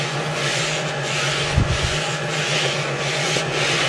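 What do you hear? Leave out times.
Hand rubbing over newly applied build tape on a 3D printer's build plate.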